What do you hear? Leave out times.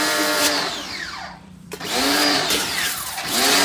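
STARQ ST1800U electric pressure washer (1800 W universal motor) running steadily, with the hiss of its high-pressure water jet. Its motor runs only while the gun's trigger is held.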